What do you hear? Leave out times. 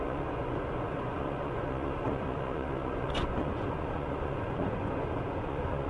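Idling vehicle engine heard from inside the cab, running steadily, with a few scattered knocks.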